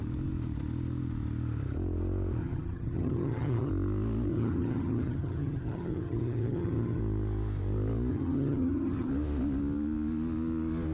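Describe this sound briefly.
450cc dirt bike engine being ridden hard, revving up and falling back over and over as the throttle is opened and shut through the turns. Heard close up from a camera on the bike or the rider.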